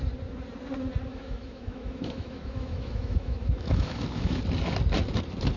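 Honeybees buzzing in a steady hum over open hives full of frames. From about three and a half seconds in, a run of clicks and knocks as the hive covers and frames are handled.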